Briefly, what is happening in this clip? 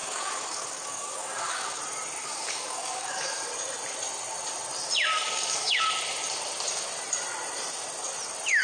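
Forest ambience.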